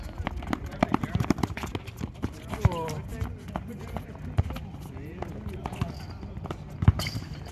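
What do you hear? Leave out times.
A soccer ball kicked and bouncing on a hard court, with the scuffs and footfalls of players running, in a string of sharp knocks at irregular intervals. Players call out indistinctly throughout.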